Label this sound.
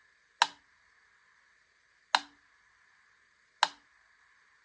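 metronome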